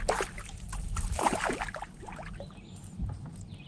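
A small fish splashing and thrashing at the water's surface beside a canoe as it is reeled in, with irregular splashes that are busiest in the first two seconds and then die down.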